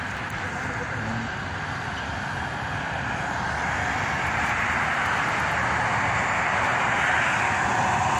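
Road traffic on a multi-lane road below, a steady rush of tyre and engine noise that grows louder over the first few seconds.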